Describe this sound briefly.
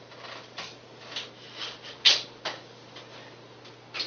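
A loaded stair chair being brought down a carpeted staircase: irregular knocks and clunks from the chair's tracks bumping over the stair edges and from people's steps.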